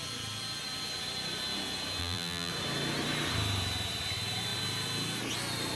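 JY019 toy quadcopter hovering, its small motors and propellers giving a steady high-pitched whine that swells in the middle. About five and a half seconds in, the pitch briefly drops and rises again as the drone moves sideways.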